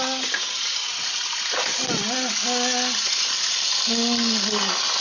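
Battery-powered toy train running along plastic track, a steady whirring hiss from its small motor with a few light clicks. A voice sounds three short held notes over it.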